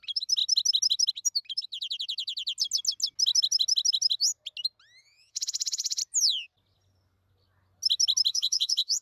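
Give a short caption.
A wild-caught European goldfinch singing.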